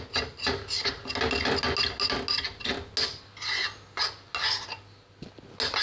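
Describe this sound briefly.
Metal spoon scraping and clinking against the sides of a bowl while stirring a really thick, foamy soap slime mixture.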